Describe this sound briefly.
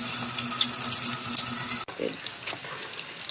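Hot oil sizzling and crackling as spring rolls deep-fry in an electric deep fryer's basket, over a steady low hum.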